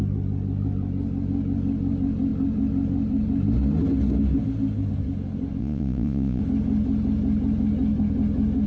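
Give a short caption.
Chevrolet C6 Corvette Grand Sport's 6.2-litre LS3 V8 running through its quad exhaust.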